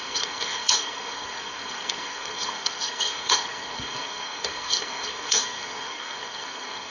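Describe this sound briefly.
Sharp plastic clicks of rubber loom bands being stretched and snapped onto the pegs of a plastic band loom.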